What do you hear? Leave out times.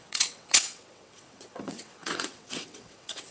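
Metallic handling clacks from a Rock Island 1911 pistol as it is readied to fire.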